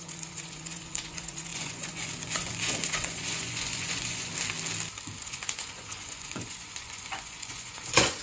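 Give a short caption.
Egg, greens and rice sizzling and crackling in oil in a frying pan, with taps and scrapes of a wooden spatula stirring.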